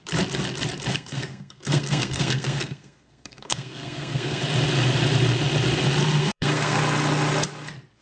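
Cuisinart food processor motor running in two short pulses of about a second each, then steadily for about four seconds, blending green burro bananas with hemp milk toward a smooth purée.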